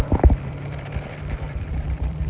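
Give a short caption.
A few sharp knocks over a low steady hum.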